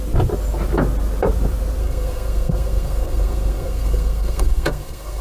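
A few sharp knocks and clunks inside a parked car, about six at uneven intervals, over a steady low hum that fades near the end.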